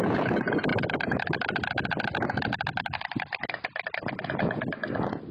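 White stork clattering its bill: a fast, even rattle of clicks that settles into a steady rhythm about half a second in and stops just before the end.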